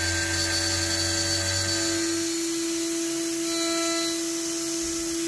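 Mechatron automatic-toolchanger CNC spindle running with a steady whine while an end mill cuts a pocket in steel at a light 1 mm optimal load. A low hum drops away about two seconds in.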